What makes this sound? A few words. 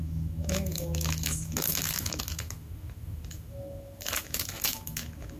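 plastic packaging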